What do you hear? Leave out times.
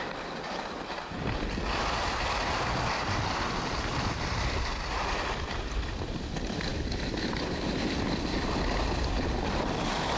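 Skis hissing and scraping over groomed snow on a downhill run, with wind rushing over the microphone.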